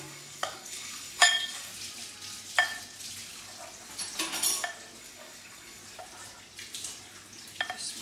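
A spoon clinking against a bowl of pancake batter as it is stirred: about seven sharp clinks at irregular intervals, each ringing briefly, the loudest about a second in.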